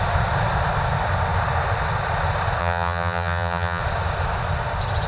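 CLAAS Lexion 580 combine harvester with a Geringhoff Rota Disc corn header harvesting maize, a steady drone of engine and threshing with a low rumble underneath.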